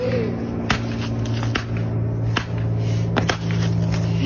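A hammer striking a paper workbook lying on brick pavers in sharp, repeated hits, about one a second. There are six in all, the last two close together.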